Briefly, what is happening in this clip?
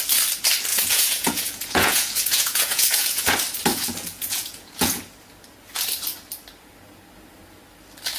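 Crushed aluminium drink can stuck on a bare foot, crunching and scraping on wooden floorboards as the foot steps: a steady crackle broken by sharp knocks.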